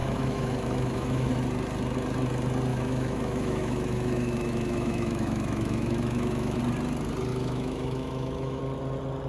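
Toro 30-inch TimeMaster walk-behind mower's Briggs & Stratton engine running steadily under load while cutting grass. It cuts off abruptly just before the end.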